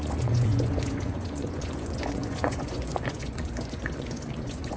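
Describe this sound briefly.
Beef shank and marrow-bone broth boiling in a stainless steel stockpot, with a dense, steady bubbling and popping over a low steady hum.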